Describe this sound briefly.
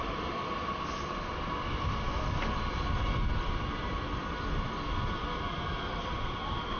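Electric train running along the tracks: a steady rolling rumble with a high whine from the traction motors that slides slowly in pitch, and a few faint clicks.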